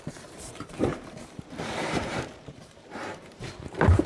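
Cardboard box and plastic wrap rustling and scraping as hands work around a boxed bench machine, with scattered small knocks and two or three heavy thumps about four seconds in as the machine knocks against the box.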